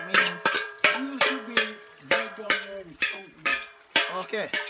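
Metal cooking pot being struck and stirred with a metal spoon, giving a rapid run of ringing clanks, about two or three a second, that stop just before the end.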